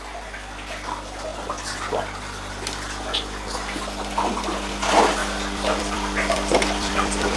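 Large aquarium fish (cichlids and a red arowana) snapping floating dry-food pellets at the water surface: scattered small splashes and clicks that come more often from about one and a half seconds in, over a steady low hum.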